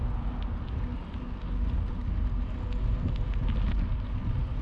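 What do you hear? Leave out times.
Wind rumbling on an action camera's microphone while cycling on a paved path, over the hum of the bicycle's tyres on the asphalt, with a few sharp knocks from bumps.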